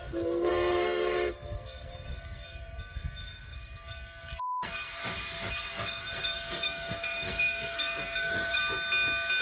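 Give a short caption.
Train running on its rails with steady high-pitched squealing over a rumbling noise.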